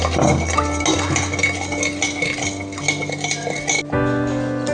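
A utensil clinking and scraping against a bowl as cooked noodles are stirred and tossed with their seasoning sauces: quick, irregular clinks that stop about four seconds in.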